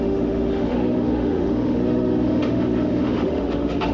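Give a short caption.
Mini excavator's diesel engine running steadily under the operator's seat while the hydraulics work the boom, heard from inside the cab, with a few sharp knocks scattered through.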